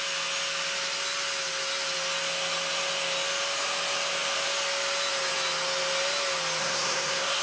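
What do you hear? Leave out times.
Angle grinder with a flap disc grinding the edge of a steel blank clamped in a vise: a steady motor whine over a grinding hiss.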